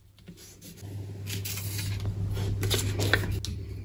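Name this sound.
paper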